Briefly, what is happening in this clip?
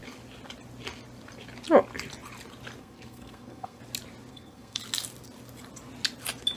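Close-miked chewing and crunching of Caesar salad: crisp romaine lettuce and croutons being bitten and chewed, with many small wet mouth clicks.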